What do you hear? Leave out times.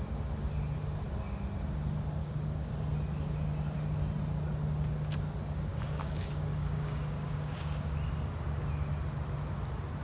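Insects chirping steadily outdoors in an even, high-pitched pulse, with a low steady hum underneath.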